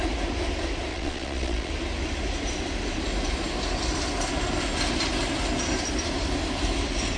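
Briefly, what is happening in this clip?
Freight cars of a Norfolk Southern mixed train rolling across a rail bridge.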